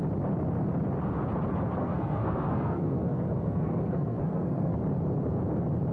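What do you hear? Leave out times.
Motorcycle cruising at a steady speed: engine and road noise mixed with wind rushing over the microphone, a constant heavy rumble.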